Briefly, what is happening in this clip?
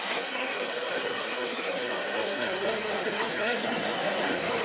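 Freight train cars rolling past close by.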